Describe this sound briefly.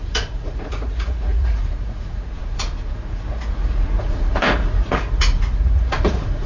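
Irregular light clicks and knocks from hands and tools working on a Dutch bike's rear wheel and tyre.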